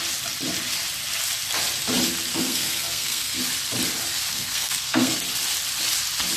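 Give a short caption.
Eggplant, scrambled egg and chopped spring onion sizzling in a wok while a wooden spatula scrapes and turns them in repeated, irregular strokes. The spring onion is being stir-fried briefly, just until it wilts.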